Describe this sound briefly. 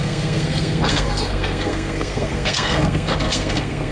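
Takeuchi TB125 mini excavator's diesel engine running steadily under hydraulic load, with several sharp knocks and clanks as the bucket and hydraulic thumb grip a log and lift it.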